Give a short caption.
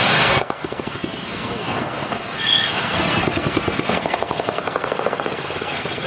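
Busy street noise: many people talking at once over passing traffic.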